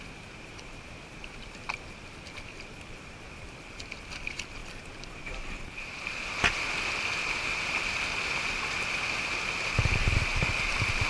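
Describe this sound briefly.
Mountain creek water running over rocks.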